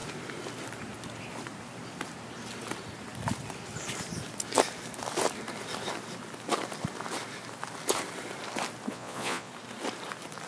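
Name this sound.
footsteps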